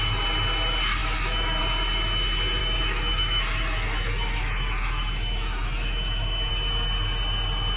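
Portable vacuum cleaner running steadily with a thin high whine, sucking dirt off a machine cab's floor.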